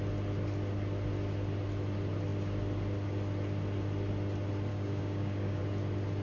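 Steady low hum with a faint even hiss: unchanging background room tone.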